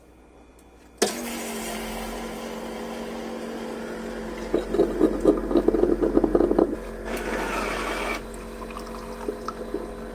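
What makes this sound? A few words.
coffee maker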